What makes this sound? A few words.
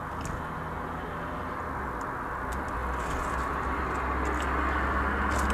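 road traffic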